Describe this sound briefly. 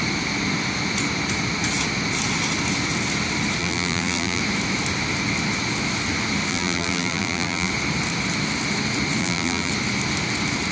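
Electric welding arc on a steel overhead crane rail, crackling and hissing steadily.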